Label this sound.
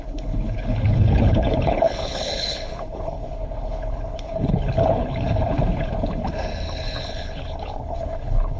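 diver breathing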